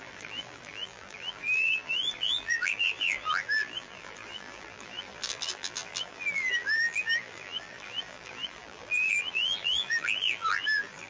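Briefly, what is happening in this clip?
Songbirds chirping.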